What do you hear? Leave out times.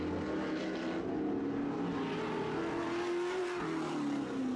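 Sportsman stock car engine running hard around the track, its note climbing and falling again and again as the car accelerates and lifts off.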